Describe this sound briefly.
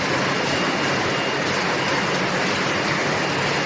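Depalletizer can line running: a steady, dense clatter of empty metal cans jostling against one another as a conveyor belt crowds them into a single-file track, over the running of the conveyor machinery.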